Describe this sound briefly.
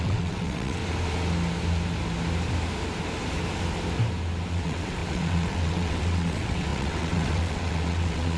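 Twin outboard motors running steadily under way, a constant low engine drone, over the rush of the churning wake and the wind.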